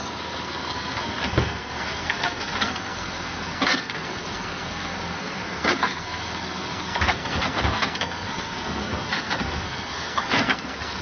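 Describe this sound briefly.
Garbage truck with a Heil Durapack 7000 automated side-loader body running at the curb while its hydraulic arm grabs and tips carts.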